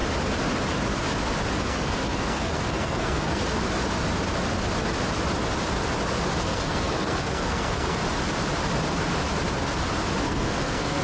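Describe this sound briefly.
Fast-flowing water rushing, a steady loud noise that stays constant throughout.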